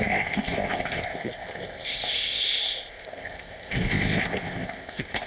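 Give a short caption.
Scuba diver breathing underwater through a regulator.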